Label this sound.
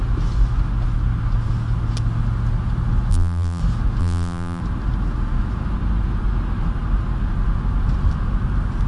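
car interior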